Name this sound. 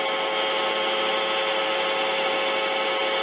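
lathe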